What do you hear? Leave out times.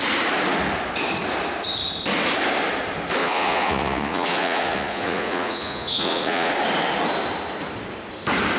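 Squash rally.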